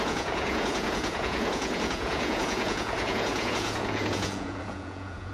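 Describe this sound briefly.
Diesel-hauled passenger train passing close at speed.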